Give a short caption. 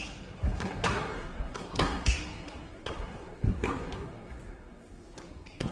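Squash rally.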